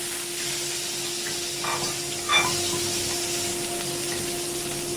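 Chopped garlic and ginger sizzling in hot oil in a wok as a wooden spatula stirs them, with a couple of knocks of the spatula against the wok around two and a half seconds in. A steady low hum runs beneath.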